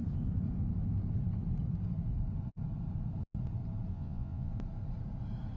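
A car's engine and road noise heard from inside the cabin while driving: a steady low rumble. The audio cuts out for a split second twice near the middle.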